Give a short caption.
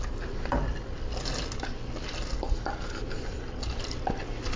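Wooden spoon scraping washed red lentils out of a glass bowl into a pot of simmering sauce, with irregular knocks and taps of the spoon against the glass.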